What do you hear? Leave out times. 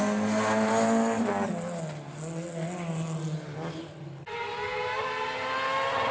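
Rally car engines driven hard at speed, revving up and dropping back as the drivers change gear and lift.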